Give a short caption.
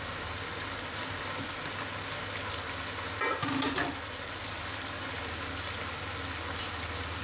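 Chicken feet and drumsticks sizzling and simmering in a thick sauce in a wok, a steady frying hiss.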